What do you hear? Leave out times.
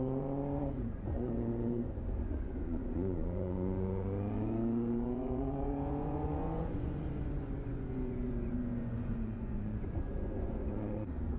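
Kawasaki ZX-10R's inline-four engine through an Arrow aftermarket exhaust, accelerating hard: the pitch climbs, drops sharply at each upshift and climbs again.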